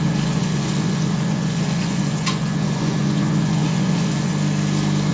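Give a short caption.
Aquarium pump running.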